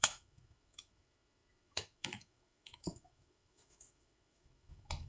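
Small plastic pieces of a toy crushable car clicking against each other as they are pressed and fitted together by hand, which the pieces are resisting: about six short, sharp clicks at uneven intervals, the loudest about a third of half a second in.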